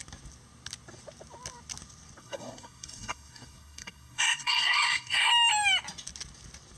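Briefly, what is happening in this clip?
Bantam chicken flock.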